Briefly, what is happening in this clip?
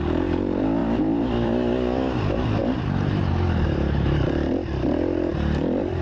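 Enduro dirt bike engine heard from on board while racing over a dirt track, its note rising and falling over and over as the throttle is worked.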